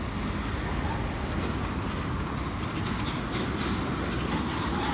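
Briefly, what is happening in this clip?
Road traffic passing close by on a rough, partly unpaved road: trucks, cars, minibuses and a motorcycle drive past, engines running and tyres rolling.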